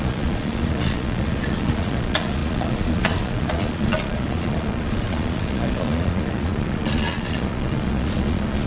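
Stir-fry sizzling in a hot wok as it is stirred and tossed with a metal spatula and ladle, with scattered clinks and scrapes of metal on the pan over a steady low hum.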